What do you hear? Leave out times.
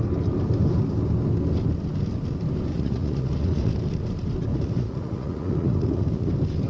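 Car cabin noise while driving: a steady low rumble of engine and tyres heard from inside the car.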